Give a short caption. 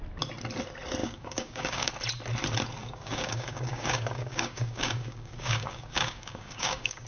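Close-miked mouth sounds of eating soft jelly: wet, squishy bites and slurps with many small, irregular clicks.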